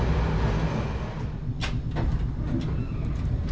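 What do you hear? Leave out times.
ATM Class 1500 tram running: a continuous rumble of wheels on rails.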